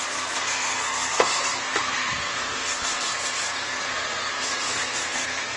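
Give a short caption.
Heat gun running.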